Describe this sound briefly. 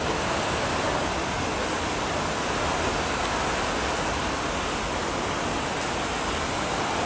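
Steady hum of an underground metro platform, ventilation and distant crowd noise.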